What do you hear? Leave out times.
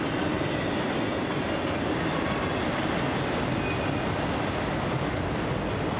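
Autorack cars of a freight train rolling past: a steady rumble and rattle of steel wheels on the rails.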